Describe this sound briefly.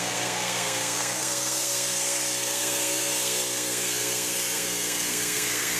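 Supercharged racing engine of a mini unlimited pulling tractor running flat out under the load of the sled, holding steady high revs throughout.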